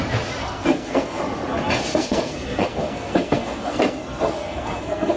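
Passenger train's wheels clattering over rail joints and points, irregular knocks over a steady rumble as the train moves.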